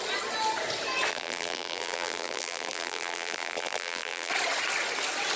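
Indistinct speech and audience chatter echoing in a large indoor hall.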